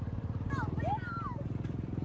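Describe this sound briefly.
Small motorbike engine running at a steady road speed, with wind on the microphone making a continuous low rumble. Voices call out briefly several times over it.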